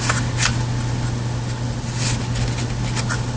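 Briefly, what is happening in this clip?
Playing cards and their cardboard box being handled: faint rustling and flicking of the cards with a few sharp clicks, over a steady low hum.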